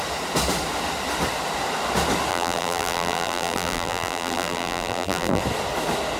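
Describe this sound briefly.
Kushiro Shitsugen Norokko sightseeing train rolling along the track, heard from inside the carriage: a steady rumble of wheels on rail, with a few sharper knocks from the running gear later on.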